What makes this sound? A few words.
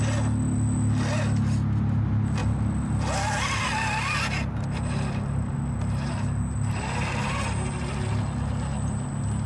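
RC car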